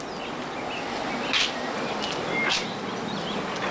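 Steady background hiss of an outdoor scene, with two short, sharp high sounds about a second apart.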